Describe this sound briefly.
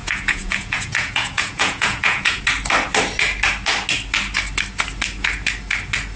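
Floured ball of paratha dough slapped back and forth between the palms to flatten it.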